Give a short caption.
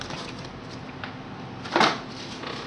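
Scattered crinkling and rustling of plastic bags and a paper packet as a small kitten pushes among them.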